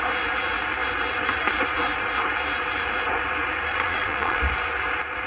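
CB radio receiving in upper sideband with no signal on frequency: a steady hiss of band noise from its speaker while the operator tunes down the band, with a few light clicks near the end as the frequency is stepped.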